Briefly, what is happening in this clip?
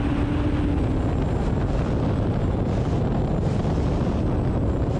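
Unlimited hydroplane's turbine engine running at racing speed, heard onboard as a steady, loud, dense noise mixed with rushing wind on the microphone.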